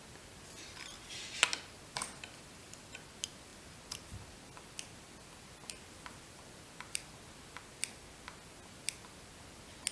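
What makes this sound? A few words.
scissors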